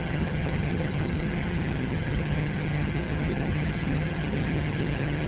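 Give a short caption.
Heavy truck diesel engine idling steadily with an even low throb.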